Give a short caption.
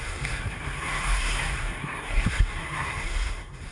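Wind buffeting the microphone of a skier's action camera on a fast downhill run.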